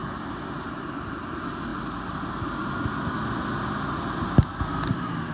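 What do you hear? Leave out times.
Diesel engine of a fire department aerial ladder truck running as the truck drives up, growing steadily louder as it approaches.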